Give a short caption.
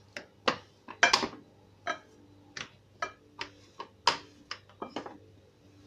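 Stainless-steel rolling pin with plastic handles rolled back and forth over dough on a marble worktop: soft rubbing broken by irregular clicks and knocks.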